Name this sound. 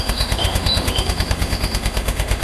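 tractor engine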